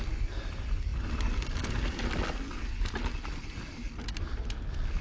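Transition Patrol carbon mountain bike ridden fast down a dirt trail, heard from a chest-mounted camera: steady wind rumble on the microphone and tyre noise on dirt, with frequent sharp clicks and knocks from the bike rattling over bumps.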